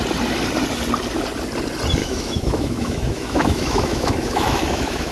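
Boat under way: the hull's bow wave rushing through the water and wind buffeting the microphone, with a faint steady hum underneath.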